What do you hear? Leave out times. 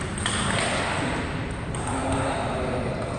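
Table tennis rally: a few sharp, irregular clicks of the ball striking paddles and the table, over steady background noise of the hall.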